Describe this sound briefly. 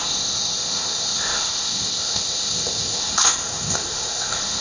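Three isolated small clicks from a vintage Omega wristwatch and a needle tool being handled with gloved hands.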